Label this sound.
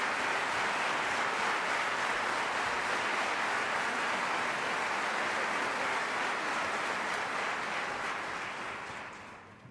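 audience applause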